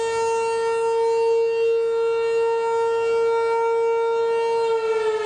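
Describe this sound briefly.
American Signal T-128 rotating tornado siren sounding a steady wail during a test.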